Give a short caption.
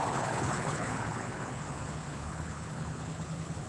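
Road traffic: cars and trucks driving past one after another, each swelling and fading, about four passes in all.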